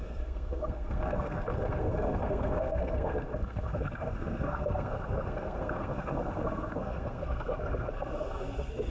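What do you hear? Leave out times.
Muffled underwater sound heard through a GoPro's waterproof housing.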